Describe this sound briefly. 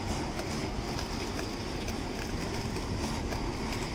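Holland mobile flash butt welding head during the flashing stage: the rail ends arcing and spitting sparks, heard as a loud, continuous dense crackle over the steady drone of the welding machinery.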